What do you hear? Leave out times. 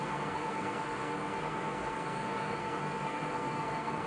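High-speed ferry running at cruising speed: a steady, loud rush of engine and water noise with a constant high whine that holds one pitch throughout.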